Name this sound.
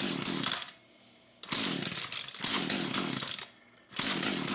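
chainsaw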